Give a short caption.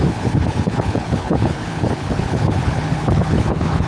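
A camper van's engine and road noise heard from inside the cab while driving.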